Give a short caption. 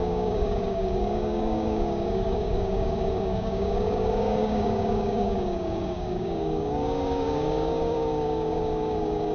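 Brushless motors and 5-inch propellers of a 250-size FPV racing quadcopter, recorded by the action camera on board: a steady buzzing whine of several close tones that rise and fall together as the throttle changes, over a low rumble.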